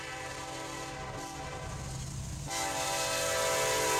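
Horn of a Norfolk Southern SD70ACE diesel locomotive sounding as the train approaches and passes. One blast fades out about two seconds in, and a louder, longer blast starts just after, over the low rumble of the train.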